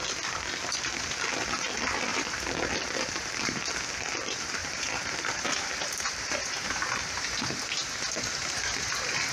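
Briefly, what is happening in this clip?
Steady pattering hiss like rain falling on a surface, dense with small ticks.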